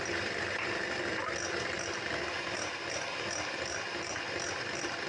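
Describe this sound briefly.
Electric hand mixer running steadily, its beaters whisking beaten eggs and melted butter in a glass bowl, with a quick regular ticking.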